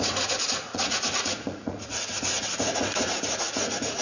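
Grey 1500-grit abrasive fleece pad scrubbed by hand in quick back-and-forth strokes over a vintage Vespa's wet original paint, lifting surface rust and oxidation. The rubbing stops briefly a little before halfway, then goes on.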